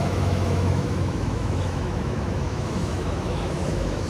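Large coach bus's diesel engine running with a steady low hum, under a wash of street noise.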